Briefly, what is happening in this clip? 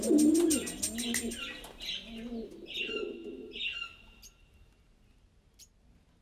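Caged pigeons cooing, with the short chirps of small birds over them.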